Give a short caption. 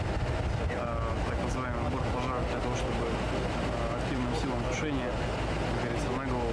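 A man speaking over loud, steady aircraft engine noise that runs without a break and masks much of his voice.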